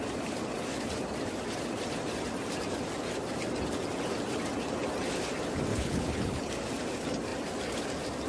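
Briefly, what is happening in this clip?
Steady heavy rain, a dense even hiss.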